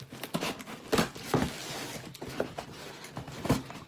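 A shipping box being opened by hand: rustling and crinkling of paper and plastic packaging, with a few sharp knocks and clicks.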